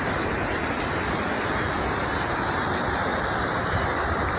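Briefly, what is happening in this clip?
Wet-snow avalanche debris sliding down a gully, a steady loud rushing hiss of tumbling snow chunks.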